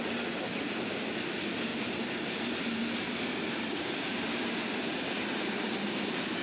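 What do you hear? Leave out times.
Freight train of tank cars and covered hopper cars rolling past: steady, unbroken noise of steel wheels on rail.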